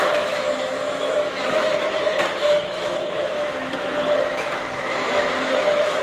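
Small electric gear motors of remote-control toy dinosaurs whirring steadily, with a few sharp plastic clicks and knocks as the toys move.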